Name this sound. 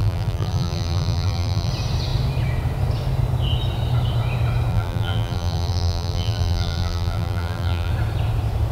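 turkey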